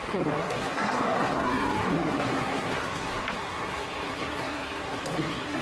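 Steady workshop machine hum with a faint steady tone, under rustling as plastic coolant hoses are handled. A sharp click near the end as a hose is pushed into one of the water chiller's push-in fittings.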